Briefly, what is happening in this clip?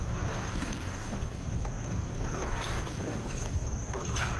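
Stand-up paddleboard paddle dipping and pulling through calm river water, with small splashes and drips off the blade over a low wind rumble on the microphone.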